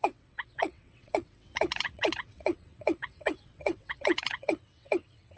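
Watercock (ayam-ayaman) calling in a rapid series of short notes, about two to three a second, each falling steeply in pitch, over a low steady hum.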